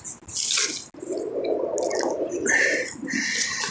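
Serrated hand digging tool scraping and cutting into soil and tree roots in a hole, with irregular crunching of dirt and one sharp click about a second in.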